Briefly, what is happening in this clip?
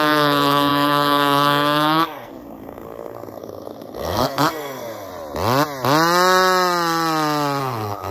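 Husqvarna 266 XP two-stroke chainsaw blipped a few times at idle.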